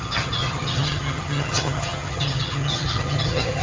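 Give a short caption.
Zebra finches in an aviary colony calling.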